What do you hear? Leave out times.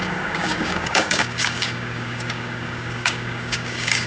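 A microwave oven runs with a steady low hum while cherry tomatoes are dropped into a wooden bowl on a kitchen scale and an apple is cut with a knife, giving a scatter of light clicks and knocks.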